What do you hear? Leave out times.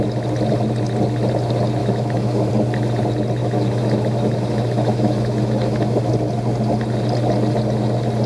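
Aquarium water circulating: a steady pouring, trickling sound of water over a low, constant hum from the filter pump.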